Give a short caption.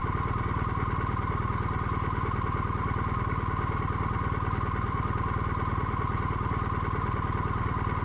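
BMW R1250GS 1254 cc boxer-twin engine running steadily while riding.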